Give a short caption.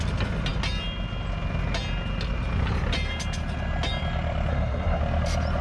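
1983 Fendt Farmer 309 LS tractor's 4.2-litre four-cylinder diesel running steadily under load while it pulls a Kverneland two-furrow mounted plough through the soil.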